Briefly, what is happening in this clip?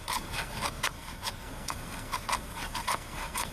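Sharp 90-degree spine of a Mora Bushcraft Black knife scraping shavings off a fatwood stick: a long run of short rasping strokes in irregular bursts, with a couple of brief pauses.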